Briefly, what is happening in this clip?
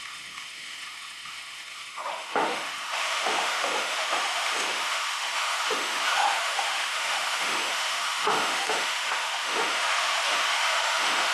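Onion, tomato and dry chillies sizzling in hot oil in a nonstick pan, stirred with a spatula in repeated scraping strokes.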